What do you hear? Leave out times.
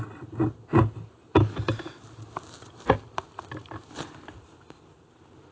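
Irregular small metallic clicks and light knocks as a clutch hub is worked by hand onto its shaft and Woodruff key in a Triumph Tiger Cub engine's aluminium primary case.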